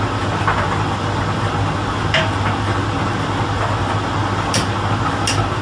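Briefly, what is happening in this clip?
Miele Professional PT 7186 XL commercial tumble dryer running in its drying phase: the drum turning and the blower running with a steady low hum and an airy rush. Four sharp ticks come from the tumbling load.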